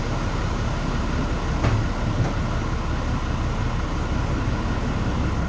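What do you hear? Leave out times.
A boat's engine running steadily as it cruises along a canal, a constant low hum.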